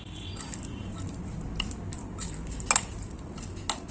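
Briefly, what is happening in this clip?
Potatoes being stirred through thick flour-and-cornflour batter in a glass bowl: a soft, wet squishing, with a few short light clicks.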